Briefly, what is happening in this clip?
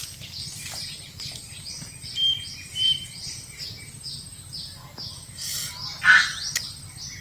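Outdoor bird calls.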